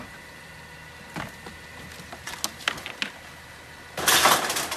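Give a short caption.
Rear-loader garbage truck idling with a steady hum and a thin high whine, while recyclables are tipped by hand from plastic curbside bins into its hopper.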